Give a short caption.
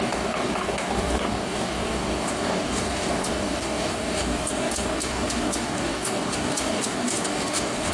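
Steady mechanical hum carrying a few steady tones, with scattered light clicks and taps as parts inside the Citronix 3300 inkjet printer cabinet are handled.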